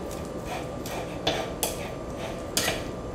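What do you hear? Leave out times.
Two metal forks pulling apart tender poached chicken thighs on a wooden cutting board: faint scraping.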